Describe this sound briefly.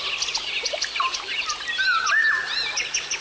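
Rainforest ambience fading in from silence: a dense, steady chorus of chirping birds and other forest creatures.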